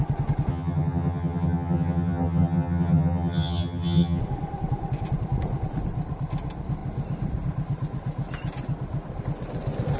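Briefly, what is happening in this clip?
Motorcycle engine running at a steady cruise, heard from the rider's seat. The level dips a little past the two-thirds mark.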